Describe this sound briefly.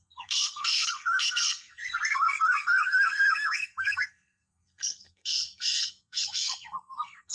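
Black francolin calls: about five bouts of harsh, grating notes mixed with quick runs of rising chirps, with short pauses between the bouts.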